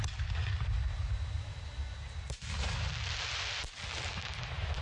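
Aerial fireworks shells bursting: sharp bangs at the start, about two and a half seconds in and just under four seconds in. Between the last two bangs comes a loud hiss of crackle that stops suddenly, all over a steady low rumble.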